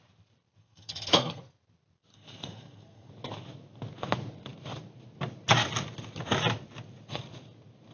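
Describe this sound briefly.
Handling noises at a small steel wood stove: irregular knocks, scrapes and clinks of the metal door and the wood and clay pot in the firebox.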